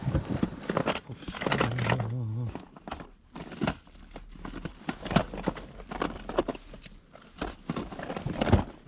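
Hands rummaging through a tackle box: plastic lure cases and lids clicking and clattering against each other, with crinkling and rustling, in many short irregular knocks.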